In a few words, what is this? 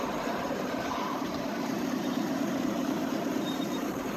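electric locomotive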